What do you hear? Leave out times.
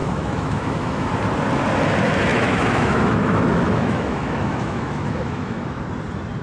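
A passing vehicle.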